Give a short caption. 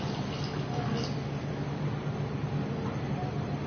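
Milk poured from a mug into a bowl of crushed biscuits, a faint, steady trickle over a low, steady room hum.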